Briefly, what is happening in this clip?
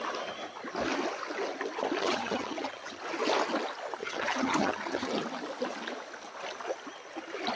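River water rushing and splashing, uneven and continuous.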